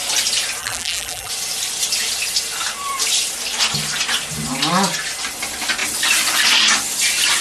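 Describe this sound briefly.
Water spraying steadily from a handheld shower head onto a cat and the tiled floor, with the wet cat meowing several times.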